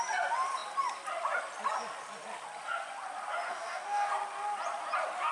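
Hunting dogs on a wild boar hunt yelping and barking, many short, high, overlapping calls.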